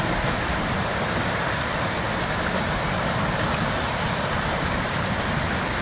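Steady rushing of a mountain stream over rocks.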